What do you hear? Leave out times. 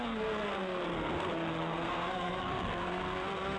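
A TM KZ10C 125 cc single-cylinder two-stroke shifter kart engine running at high revs, close up and loud. Its pitch climbs repeatedly through the gears and dips several times as it slows for corners.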